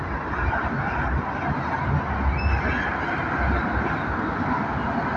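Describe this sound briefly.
Steady outdoor street noise of traffic.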